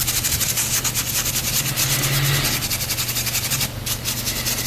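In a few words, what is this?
brush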